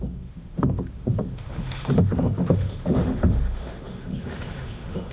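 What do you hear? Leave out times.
Water sloshing and slapping against the hull of a plastic fishing kayak, with irregular knocks and clicks throughout over a steady low rumble.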